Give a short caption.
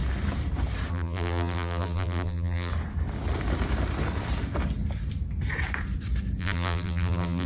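Hands crushing soft molded blocks of Bon Ami and cornstarch into a bed of loose powder: continuous soft crunching and crumbling, with a few sharper crunches.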